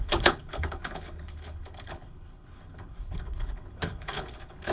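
Keys clicking and rattling in a front door's lock as the door is locked: a string of small metallic clicks, with louder clacks about half a second in and again near the end.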